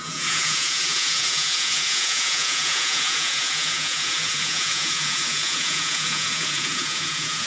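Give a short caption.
Water poured into a kadai of hot oil and fried potato and brinjal pieces.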